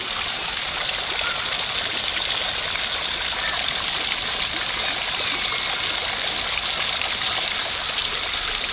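Fountain jets splashing back down into a stone basin of water: a steady, even rush of falling water.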